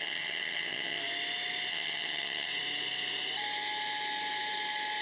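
Cordless mini turbo air blower running flat out: a loud, steady rush of air with a high motor whine that climbs in pitch and steps up sharply about three and a half seconds in.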